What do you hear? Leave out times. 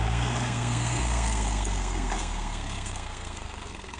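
New Holland 3600 TX tractor's three-cylinder diesel engine running as the tractor moves across the field with its plough.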